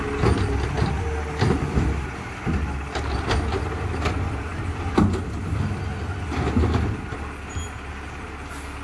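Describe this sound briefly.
Garbage truck engine running at a steady low rumble.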